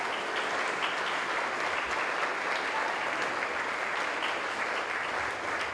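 A roomful of wedding guests applauding steadily, many hands clapping without a break.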